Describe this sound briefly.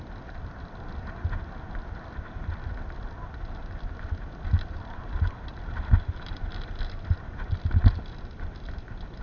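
Bicycle rolling along a dirt forest track: steady tyre noise and rattling, with irregular low thumps as it jolts over bumps.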